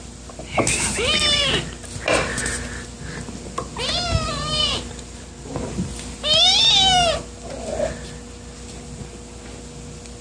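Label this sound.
kitten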